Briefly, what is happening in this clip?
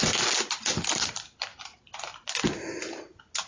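Plastic bags of Lego pieces crinkling as they are handled, with the loose bricks inside clicking and rattling.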